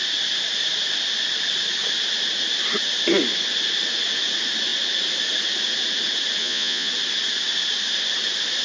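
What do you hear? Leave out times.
Steady, shrill chorus of insects droning on one high pitch.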